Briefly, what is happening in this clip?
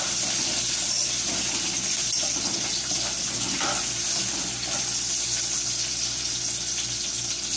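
Garlic and potatoes sizzling in oil in a small pan, stirred now and then, the utensil clicking against the pan a few times. The sizzle gets gradually a little quieter.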